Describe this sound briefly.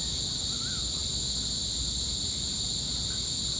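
Steady insect chorus, a continuous high buzz in two bands, with a few faint short bird chirps scattered through it over a low steady rumble.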